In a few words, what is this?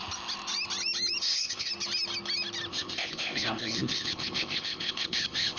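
parrot chicks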